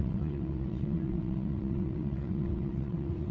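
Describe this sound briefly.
Cabin noise inside an Airbus A319 taxiing after landing: the engines at idle and the cabin air give a steady hum with two steady low tones.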